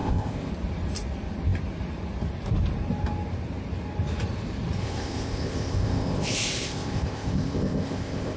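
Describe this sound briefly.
Steady low rumble heard from inside a truck cab.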